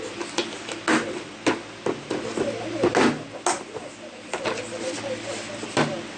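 Sharp knocks and clicks from a decorated metal tin being handled. There are about five of them, the loudest about three seconds in.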